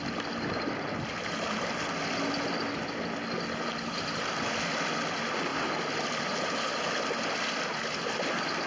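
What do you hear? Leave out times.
Small waves lapping and breaking on a sandy lakeshore, with water splashing around a wader's legs as he wades out of the shallows.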